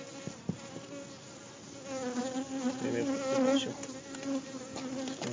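Honeybees buzzing close by, a steady buzz that wavers in pitch, swells through the middle and eases off near the end, with a few faint clicks.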